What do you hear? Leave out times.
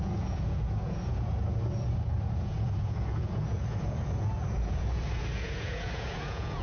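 The Mirage volcano show's eruption effects: a loud, deep rumble continues throughout.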